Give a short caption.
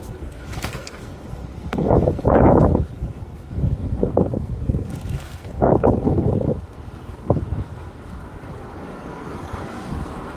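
Evening city-street ambience heard while walking on a sidewalk.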